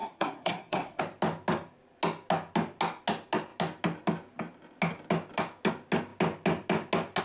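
Mallet tapping a tight mounting bolt home through the engine mount into its welded base frame. The blows are quick and sharp, about four a second, with two brief pauses. The bolt is being driven in because the frame's hole shifted a little during welding.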